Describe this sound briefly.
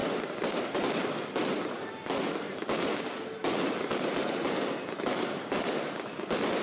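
Aerial fireworks going off in rapid succession.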